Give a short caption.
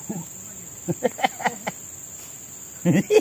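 Insects droning in one steady, high-pitched tone throughout.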